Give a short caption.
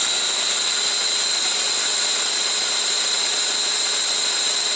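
Yamaha EF2800i inverter generator running.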